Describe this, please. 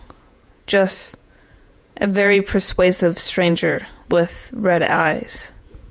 Speech > Solo speech
Sets up a classic devil’s bargain with a modern twist—perfect for urban fantasy and moral dilemmas.